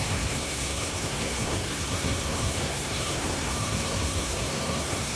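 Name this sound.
air ratchet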